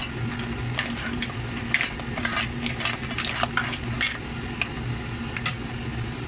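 Clams in their shells being stirred in a pot with a spatula: irregular clacks and clicks of shell on shell and on the pot, which stop about five and a half seconds in. A steady low hum runs underneath.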